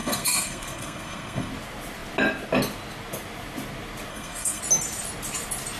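A metal spoon clinking against a bowl several times as someone eats from it; the sharpest clinks come around two and two and a half seconds in.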